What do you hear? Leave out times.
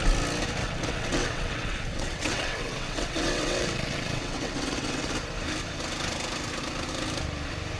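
Suzuki RMX 250 two-stroke single-cylinder dirt bike engine being ridden, revving up and down with the throttle so that its pitch rises and falls again and again.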